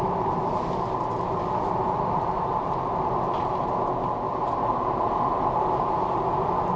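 Steady road and tyre rumble inside the cabin of a Tesla Model Y Performance, an electric car with no engine note, cruising at about 67 km/h.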